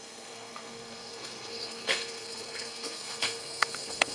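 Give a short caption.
Clinks and knocks as a metal-tabbed lithium iron phosphate cell is handled and set back in place.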